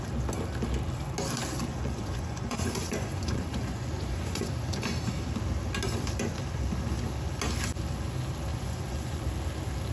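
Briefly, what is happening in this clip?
Pieces of fried pork being stirred through a thick sauce in a frying pan with a slotted spatula, sizzling over a steady low hum.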